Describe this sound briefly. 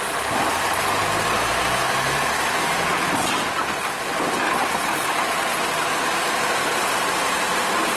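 Autocar ACX garbage truck's diesel engine running as it pulls up to the curb, with air-brake hissing.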